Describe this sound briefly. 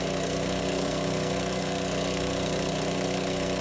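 Small engine-driven water pump running steadily, a continuous drone. Its pitch and loudness jump abruptly several times.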